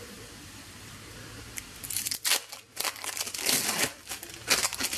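Plastic wrapper of processed sandwich cheese slices crinkling in the hands as it is handled and opened, in a run of irregular crinkles starting about two seconds in.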